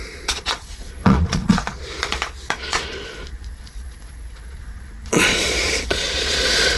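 Small metal clicks and knocks of a screwdriver and carburettor parts being handled as the screwdriver is set to the carburettor's main jet, the loudest knock about a second in. A rustling hiss lasting nearly two seconds near the end.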